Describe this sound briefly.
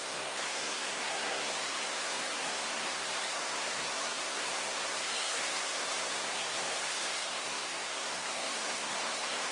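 Whitewater rushing steadily through the rapids channel of a river rapids water ride, a dense unbroken churning of water.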